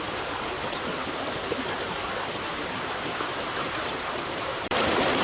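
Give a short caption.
Fast-flowing stream water rushing in a steady, noisy wash.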